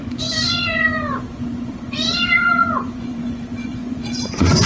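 A black-and-white kitten meowing twice, two separate calls that each drop in pitch at the end, over a steady low hum. A sudden loud, noisy burst comes near the end.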